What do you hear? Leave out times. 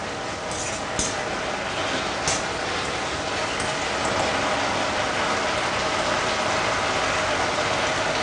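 Metal spoon stirring and scraping onions and green peppers around a wok, with repeated clinks of the spoon against the pan over a steady sizzle of frying.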